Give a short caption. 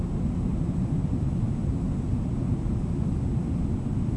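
Steady low rumble of a fast-flowing river running over shallow riffles, with no distinct events.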